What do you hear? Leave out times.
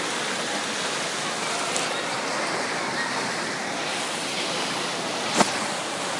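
Steady rushing and splashing of a pool water jet spraying up and falling back onto the water.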